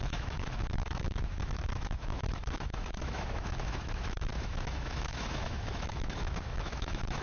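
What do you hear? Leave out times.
Strong sea wind buffeting the microphone, loud and unbroken, over waves breaking against the shore rocks.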